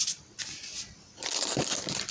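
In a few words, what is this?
plastic bag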